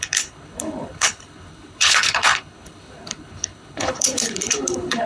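Lego plastic plates clicking and rattling as they are handled and pressed together by hand. A few sharp clicks, a denser clatter about one and a half seconds in, and a quick run of clicks in the last second and a half.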